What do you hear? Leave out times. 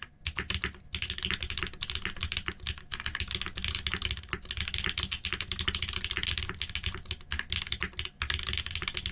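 Continuous fast typing on a custom mechanical keyboard: an Aksara SE, top-mounted with an FR4 plate, fitted with fully tuned Gateron Mizu Mink switches on SPRiT Slow IV 68g springs and GMK keycaps.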